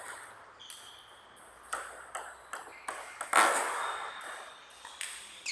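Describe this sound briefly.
Table tennis rallies: the plastic ball clicks off the players' rubber-covered paddles and bounces on the table in quick runs of sharp taps, with short lulls between strokes and points.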